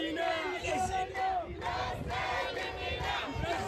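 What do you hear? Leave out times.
A large crowd of protesting workers, men and women, chanting slogans together in a steady, repeating rhythm.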